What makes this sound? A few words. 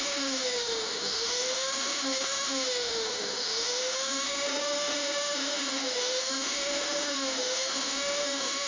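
rotary tool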